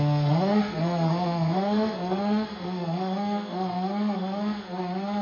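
Two-stroke chainsaw opened up to full throttle and cutting into a coconut palm trunk. The engine jumps from idle at the start, then its pitch wavers up and down as the chain bogs and frees in the cut.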